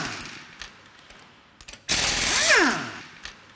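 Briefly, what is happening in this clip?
Pneumatic impact wrench hammering wheel bolts loose on a car wheel.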